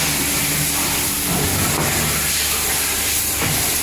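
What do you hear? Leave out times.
Silicone molding press and workshop machinery: a steady hiss.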